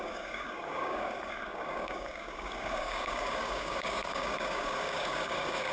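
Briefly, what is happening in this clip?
Skateboard wheels rolling fast over wet asphalt and through puddles, throwing up spray.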